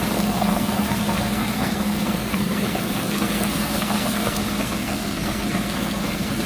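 Breaded whiting fillets deep-frying in hot oil in a stainless steel pot: a steady bubbling sizzle full of fine crackles. The fish is early in its cooking, the oil still cloudy with bubbles and the fillets not yet floating.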